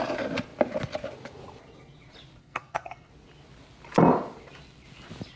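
Hand tools and parts being handled: a burst of rattling clatter, two sharp clicks, then one hard knock about four seconds in, the loudest sound.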